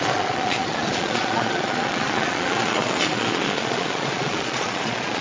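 Steady street noise with a vehicle engine running, and a few light clinks of a metal spoon against a ceramic bowl.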